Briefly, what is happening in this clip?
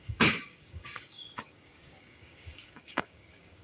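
Scattered footsteps and sandal scuffs on a concrete path, at an uneven pace.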